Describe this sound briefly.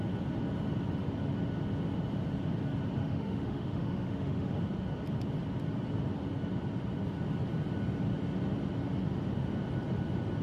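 Steady cabin noise inside a Boeing 737 MAX 9 on approach: the hum of its CFM LEAP-1B turbofans and rushing airflow, with a faint steady whine above it.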